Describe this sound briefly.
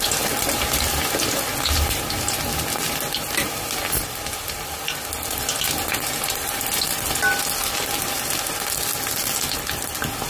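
Batter-coated capsicum pieces deep-frying in a kadai of hot oil.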